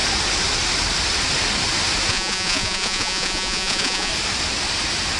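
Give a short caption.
Waterfall pouring into its pool: a steady, unbroken rush of falling water.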